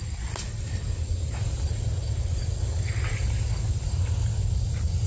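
Steady high-pitched chorus of insects such as crickets, over a low steady rumble on the microphone. A single sharp click comes about half a second in.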